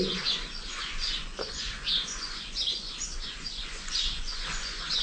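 Small birds chirping: a steady run of short, high chirps that each fall in pitch, about two or three a second.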